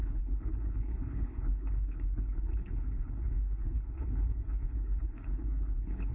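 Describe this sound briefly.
Kick scooter rolling fast over a gravel road: a steady loud rumble from the wheels, scattered with small rattles and clicks of stones, with wind buffeting the microphone.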